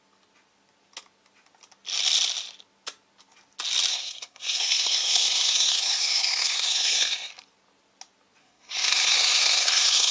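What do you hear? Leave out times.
Small electric drive motor and plastic gears of a 1:32-scale radio-controlled toy car whirring in bursts.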